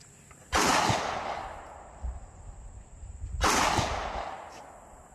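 Two shots from a Glock 19 9mm pistol, about three seconds apart, each followed by a long echo that fades away over a couple of seconds.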